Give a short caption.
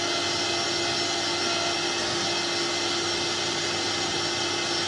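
LPKF ProtoMat S62 circuit-board milling machine with its high-speed spindle running, milling copper traces into a printed circuit board. It makes a steady whine over a rushing hiss.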